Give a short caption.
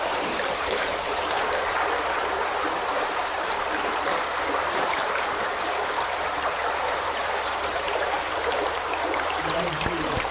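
A small, shallow stream flowing and rippling right at the microphone: a steady rush of water with small splashes ticking through it.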